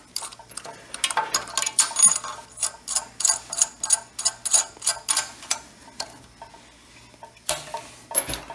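Light metallic clicks and ticks, a few a second, as the mounting nut is spun by hand onto the threaded shank of a shampoo bowl faucet against its clip. The clicks thin out, with one sharp click near the end.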